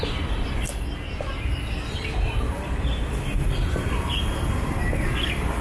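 Birds chirping now and then in short calls over a steady low background rumble of outdoor ambience.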